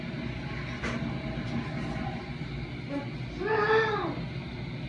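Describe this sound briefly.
A child's voice singing.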